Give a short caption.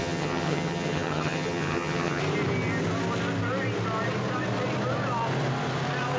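A pack of IMCA sport modified dirt-track race cars with V8 engines running laps, the engines repeatedly rising and falling in pitch as the drivers get on and off the throttle through the turns.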